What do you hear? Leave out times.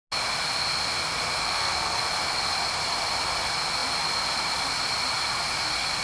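Steady low hiss with a faint, constant high-pitched whine.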